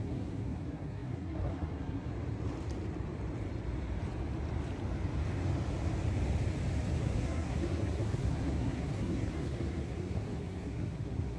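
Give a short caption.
Heavy storm surf: big waves breaking continuously along the shore and against a sea wall, a steady dense wash of noise that swells and eases, with wind rumbling on the microphone.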